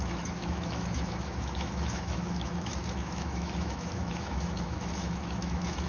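Creamy milk-based masala gravy simmering in a pan, with a steady low bubbling and faint scattered pops.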